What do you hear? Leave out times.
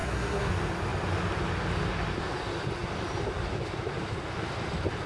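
Diesel engine of a MARC EMD GP40WH-2 locomotive working as the commuter train starts to pull away, a steady low rumble.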